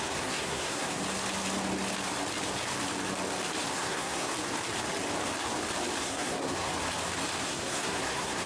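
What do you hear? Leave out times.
Pond fountain jet splashing steadily back onto the water's surface.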